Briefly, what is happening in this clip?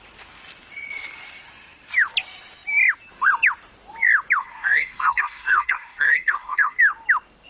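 Superb lyrebird singing.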